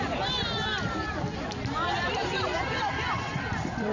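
Indistinct shouts and calls from spectators and players at a soccer match, several voices overlapping, with one sharp knock near the middle.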